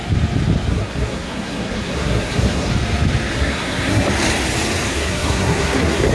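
Wind gusting on the microphone over the low sound of a freight train rolling past.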